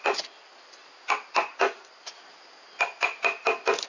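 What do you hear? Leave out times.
Hammering.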